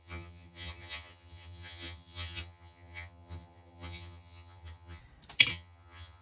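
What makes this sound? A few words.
die-cutting machine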